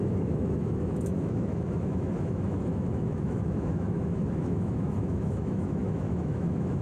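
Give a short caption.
Steady cabin noise of a jet airliner in flight, the engines and rushing air heard from inside the cabin as an even, low-weighted roar that does not change.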